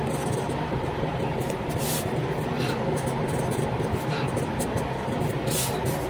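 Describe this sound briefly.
Fountain pen nib scratching across paper in short, irregular strokes as Chinese characters are written, over a steady low background hum.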